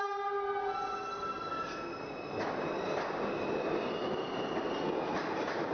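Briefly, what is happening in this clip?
R160A subway train pulling out of the station.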